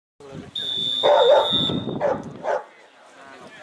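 A referee's whistle blown in one steady blast of about a second, over loud shouting from the pitch.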